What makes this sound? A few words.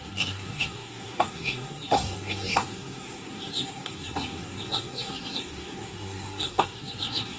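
chicks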